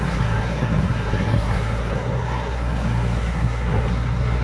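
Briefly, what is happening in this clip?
Sumitomo S160 excavator's diesel engine running steadily under load as it digs a muddy, water-filled ditch.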